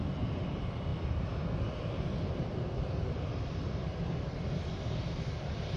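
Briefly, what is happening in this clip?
Jet airliner engines running: a continuous deep rumble with a thin steady whine.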